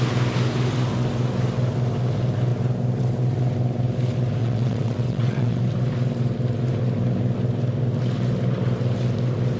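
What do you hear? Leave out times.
An engine running at a steady speed.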